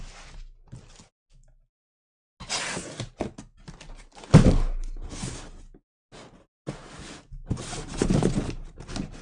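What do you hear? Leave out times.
Cardboard shipping case being handled and turned over on a table: irregular scraping and rustling of cardboard, with dull thunks as the case is knocked and set down.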